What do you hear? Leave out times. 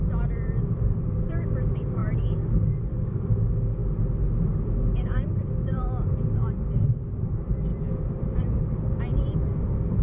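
Steady road and engine noise inside a moving car's cabin, a loud low rumble with a steady hum, while a person talks over it at times.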